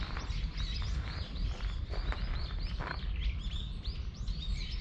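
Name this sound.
birds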